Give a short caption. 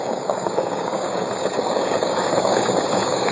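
Steady crunching of footsteps and a child's bicycle tyres rolling over a gravel driveway, a dense continuous crackle.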